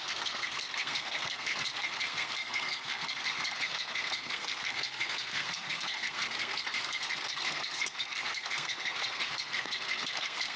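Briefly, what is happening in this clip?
Antique hit-and-miss stationary gas engine running steadily: a constant clatter of rapid clicks from its firing and valve gear, with no change throughout.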